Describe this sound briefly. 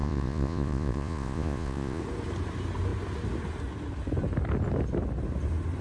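Diesel engines of excavators, dump trucks and a crawler bulldozer running steadily under load, a constant low drone.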